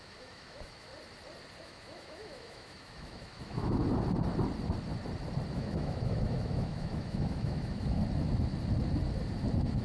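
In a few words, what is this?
thunder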